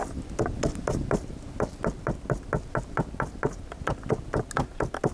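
Round hand-held stone pounding chopped ají chili peppers in a stone mortar: quick, steady stone-on-stone knocks, about four a second, as the peppers are crushed into a sauce.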